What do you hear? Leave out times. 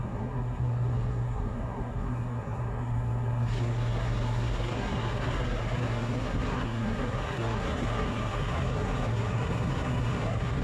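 Freightliner Class 66 diesel-electric locomotive approaching and passing at the head of a container train.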